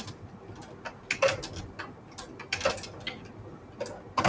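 Dry-erase marker tapping on a whiteboard as a graph is drawn: a dozen or so short, separate ticks at uneven spacing, with one louder knock near the end.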